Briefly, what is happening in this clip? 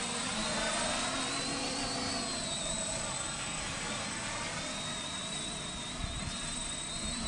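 Quadcopter drone's propellers whining overhead as it herds sheep. The pitch rises and falls in long sweeps as the drone speeds up, turns and passes.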